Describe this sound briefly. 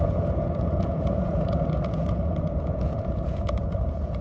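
Kick scooter's wheels rolling over asphalt.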